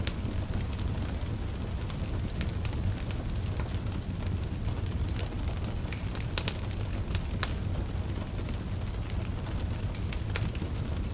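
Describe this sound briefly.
Wood fire crackling, with frequent irregular sharp pops over a steady low rumble, mixed with the soft, even hiss of light rain.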